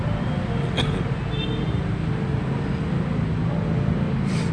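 Steady low rumble of nearby road traffic, with one sharp click about a second in and a brief hiss near the end.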